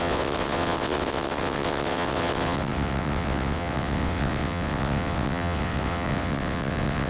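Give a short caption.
Steady rushing of muddy floodwater pouring in sheets off the edge of a highway bridge.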